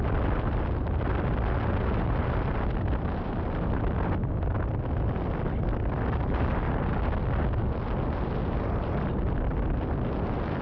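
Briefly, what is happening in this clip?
Loud, steady wind buffeting on the microphone of a GoPro mounted on a hang glider in flight, a deep rushing rumble that flutters slightly without a break.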